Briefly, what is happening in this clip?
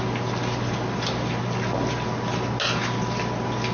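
Wooden spoon stirring soaked croissant pieces in an egg-and-milk custard in a bowl: scattered soft taps and wet squelches.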